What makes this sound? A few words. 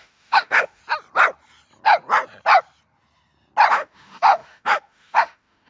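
dog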